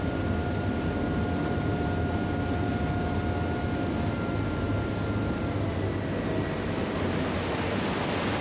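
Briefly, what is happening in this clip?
Ferry under way: a steady low engine hum under the rush of water churned up behind the boat.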